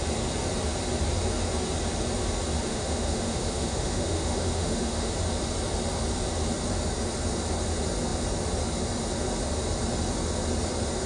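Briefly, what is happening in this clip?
Steady pink noise played through a PA sound system for room EQ, a constant hiss across the whole range.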